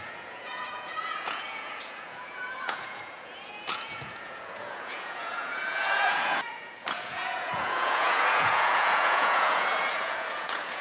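A badminton rally: a shuttlecock is struck by rackets in sharp cracks roughly a second apart, with court shoes squeaking on the mat between shots. The rally ends about seven and a half seconds in, and a crowd cheers and applauds, swelling to its loudest about two seconds later and dying away.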